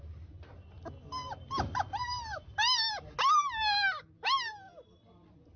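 Labrador puppy whining and yelping in a run of about seven high cries, each rising then falling in pitch, from about a second in until about four and a half seconds in. It is being held back from its food bowl and is crying to get at the food.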